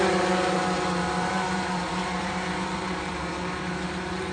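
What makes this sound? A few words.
drone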